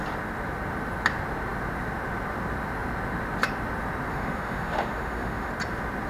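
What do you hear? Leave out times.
Steady background noise of a factory assembly floor, broken by a few short, sharp clicks and knocks as a steering gear assembly is handled on its fixture at the press bench.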